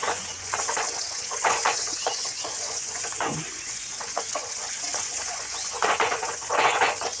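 Chopped onions sizzling in hot oil in a non-stick frying pan, stirred with a wooden spatula that scrapes and knocks against the pan many times, the heaviest strokes near the end.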